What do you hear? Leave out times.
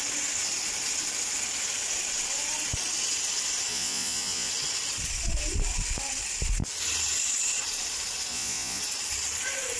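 Lamb loin chops frying in melted garlic-and-herb butter in a pan, giving a steady sizzle. A few light knocks come along the way.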